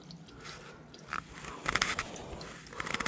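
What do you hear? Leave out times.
Shop rag rubbing and scraping against the car's underside.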